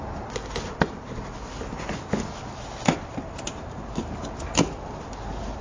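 Metal mud-flap bracket being slid in by hand behind a car's plastic wheel-well liner: a few light clicks and taps, the sharpest about a second in, about three seconds in and near five seconds in.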